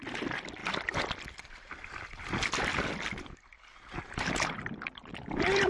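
Water sloshing, splashing and bubbling around a GoPro as a swimmer kicks, the camera moving in and out of the water; irregular splashes with a short lull about three and a half seconds in and louder churning near the end.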